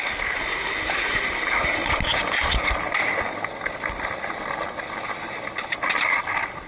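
Skateboard wheels rolling on rough asphalt, broken by a few sharp clacks of the board between about two and three seconds in, the first the loudest, and another smaller knock near the end.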